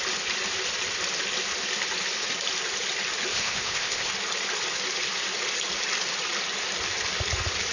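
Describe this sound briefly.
Spring water pouring steadily from two pipe spouts and splashing into a shallow rocky pool: a continuous even rush.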